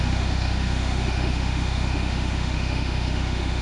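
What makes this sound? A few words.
tractor engine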